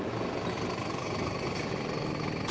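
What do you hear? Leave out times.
ZSU-23-4 Shilka self-propelled anti-aircraft gun on the move, its engine running with a steady low drone.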